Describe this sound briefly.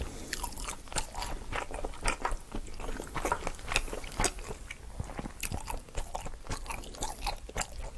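Close-miked chewing and mouth smacking of a mouthful of Chapagetti black-bean noodles, a quick run of small wet clicks.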